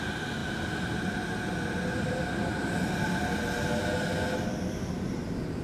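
Chiba Urban Monorail Series 0 train pulling out of a station, its Mitsubishi IGBT VVVF inverter whining in several steady tones over the running noise. About four and a half seconds in, the sound drops off as the train moves away.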